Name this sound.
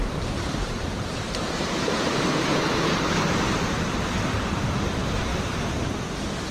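ocean waves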